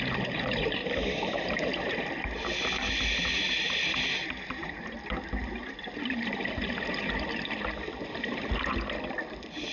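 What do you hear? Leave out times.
Scuba diver breathing underwater through a regulator.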